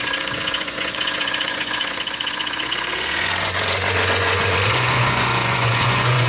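Gasoline direct-injection (GDI) car engine idling with a fast, steady ticking, which the owner puts down to the direct injection rather than a rod knock. About halfway through a low hum comes in and grows to be the loudest sound.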